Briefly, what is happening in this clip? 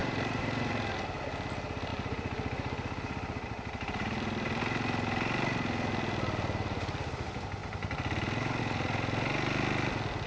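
ATV engine running while riding.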